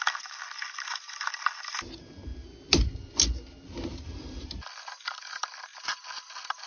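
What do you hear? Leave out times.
Irregular clicks, taps and scraping of 3D-printed plastic spacers and stator frames being slid onto steel rods and screws and knocked together.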